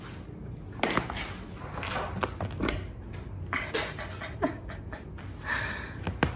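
Scattered light taps and scuffs of kittens' paws and claws on a hardwood floor and an upholstered armchair during play, with a couple of brief soft rustles.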